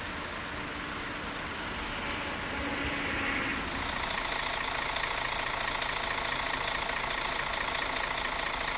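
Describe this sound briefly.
Diesel engines of parked fire engines and ambulances running at idle, a steady mechanical running noise.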